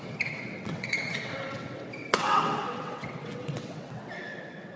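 Short squeaks of sports shoes on a badminton court mat, with a few sharp knocks; the loudest is a crack about two seconds in.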